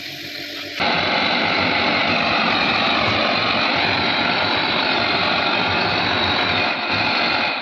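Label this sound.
gas torch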